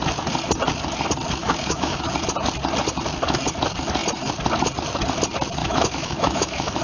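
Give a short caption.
Vintage Japanese kerosene stationary engine running with a steady, even beat.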